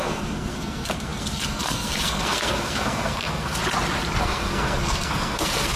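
A boat's engine running steadily at low speed, with wind on the microphone. A few short knocks or splashes sound along the way.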